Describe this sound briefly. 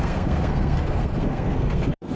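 Wind rushing over the microphone with steady road and traffic noise from riding along a busy road.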